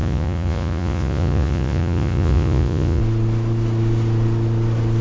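Motor of a flat-bottom river jet boat running under throttle; its pitch steps up twice in the first second or so as the throttle is pushed forward to bring the boat up on plane, then holds steady, with water and wind noise beneath.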